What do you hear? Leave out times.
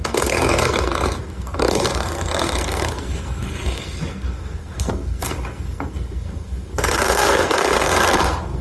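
Scissors cutting and a cardboard keyboard box being opened by hand.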